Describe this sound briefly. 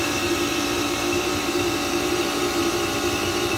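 Copeland scroll compressor unit starting up after its high-pressure switch is reset.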